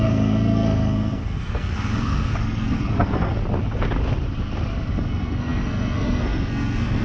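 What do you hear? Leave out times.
ATV engine running as it is ridden over gravel, its pitch rising and falling with the throttle.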